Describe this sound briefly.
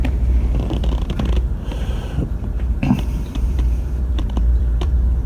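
A steady low hum.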